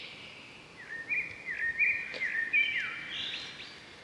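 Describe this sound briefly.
Wild birds calling over a quiet outdoor background.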